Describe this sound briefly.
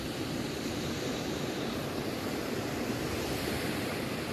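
Sea surf breaking and washing up a sandy beach.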